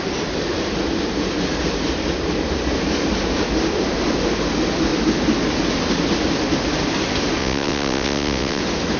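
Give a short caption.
Freight train rolling steadily past.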